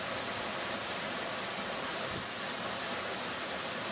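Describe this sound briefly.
Loud steady rush of flowing floodwater.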